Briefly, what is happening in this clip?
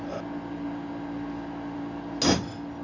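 Hammer striking a center punch on a 5160 leaf-spring steel knife blank clamped in a vise, marking pin-hole centers.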